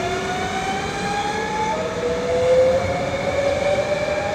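Double-deck TER electric multiple unit accelerating away, its traction motors whining in several tones that climb steadily in pitch, with the whine jumping to a new pattern about one and a half seconds in.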